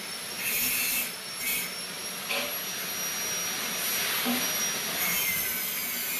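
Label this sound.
power tool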